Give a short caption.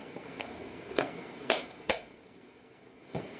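Thick tomato pasta sauce simmering in a frying pan, with a low steady bubbling and a few sharp pops.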